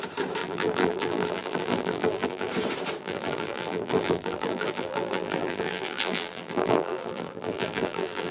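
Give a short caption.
Worn-out bristle brush scrubbing oil paint onto a painting board in quick back-and-forth strokes: a continuous scratchy rasping.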